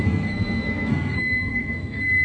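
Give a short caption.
Mitsubishi freight elevator.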